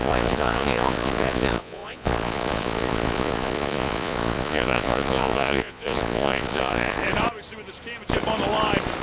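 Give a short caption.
Dirt late model race cars running laps on a dirt oval, their V8 engines blending into one dense noise. The sound track drops out briefly several times.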